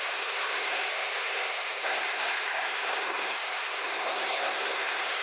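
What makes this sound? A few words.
power saw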